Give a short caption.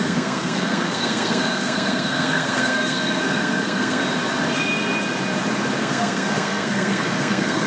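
Wolverine flaking mills running, with their counter-rotating chrome rollers and vibratory feeder trays for cornflakes, making a loud, steady machine noise with a few faint, constant whines over it.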